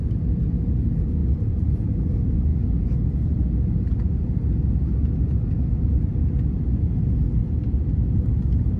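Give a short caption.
Steady loud rumble of a jet airliner's engines and airflow heard inside the cabin.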